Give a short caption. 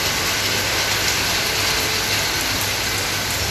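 Heavy rain falling steadily on leafy trees and a wet rooftop terrace, an even, unbroken hiss.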